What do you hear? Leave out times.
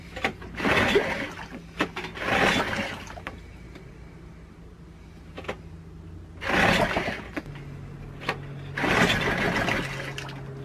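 Yamaha F2.5 single-cylinder four-stroke outboard on its test run after a carburetor clean: repeated short loud bursts over a low steady engine note as it is started and worked. After a brief break the engine runs steadily and louder with its leg churning water in a test tub.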